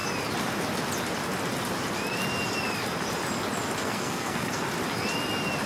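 Steady hiss like rain, with a faint short whistle that rises and falls, repeating three times about three seconds apart.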